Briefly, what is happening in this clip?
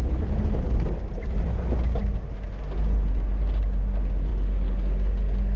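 Off-road vehicle driving slowly over a rough track: the engine runs steadily under a deep rumble, with scattered knocks and rattles.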